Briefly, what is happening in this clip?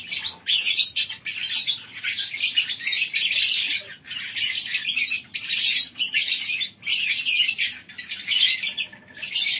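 A colony of lovebirds chattering together: a dense, continuous mass of high-pitched chirps and squeaks, with a few brief lulls.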